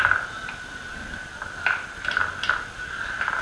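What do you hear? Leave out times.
Foosball game in play.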